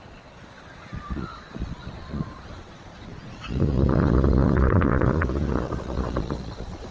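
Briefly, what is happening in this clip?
Cockatoos calling intermittently in the distance, faint harsh screeches over a quiet background.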